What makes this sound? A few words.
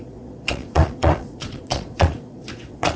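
mortar and pestle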